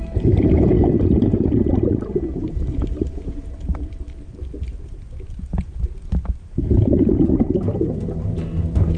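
Scuba diver's exhaled breath bubbling out of the regulator underwater: two long, loud bubbling rushes a few seconds apart, with a quieter pause between them broken by a few sharp clicks.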